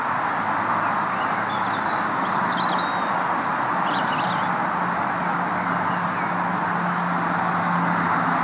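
Outdoor background: a steady rushing noise with a few short, high bird chirps scattered through it, mostly in the first half and again near the end. A faint low hum rises during the second half.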